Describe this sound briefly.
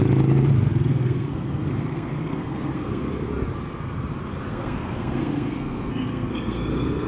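Small motorcycle engines passing on a street over a steady traffic hum.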